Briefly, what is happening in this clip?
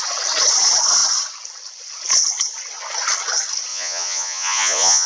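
Lake water splashing and lapping at the shore in irregular surges, with no steady rhythm.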